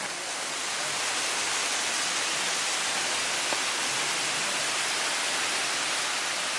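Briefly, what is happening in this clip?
Rushing water of a small stream tumbling over rocks in little cascades.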